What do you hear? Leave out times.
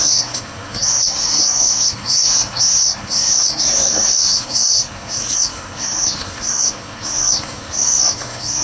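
Feral pigeon squabs squeaking to beg for food.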